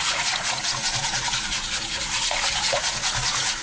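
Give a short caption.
A wire whisk beating a thin, milky rice pudding mixture in a slow cooker crock.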